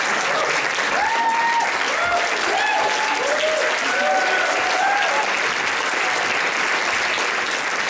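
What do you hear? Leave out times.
Audience applauding steadily through a curtain call.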